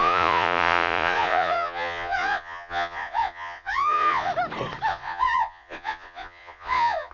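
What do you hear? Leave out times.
Frightened cries, gasps and short shouts from a vintage Japanese tokusatsu soundtrack.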